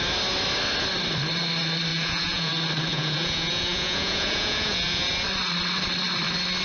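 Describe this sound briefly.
Rotax Max DD2 kart's 125 cc single-cylinder two-stroke engine at racing speed, heard close from onboard. Its pitch climbs on each straight and drops sharply into each corner, over and over.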